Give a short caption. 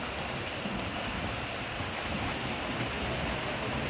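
Swimmers racing butterfly, their strokes splashing and churning the pool water in a steady rushing noise.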